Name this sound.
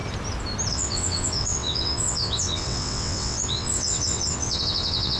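bird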